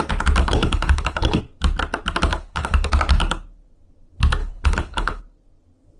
Sound effects > Objects / House appliances
Close-mic recording of mechanical keyboard typing.